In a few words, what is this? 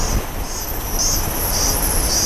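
insects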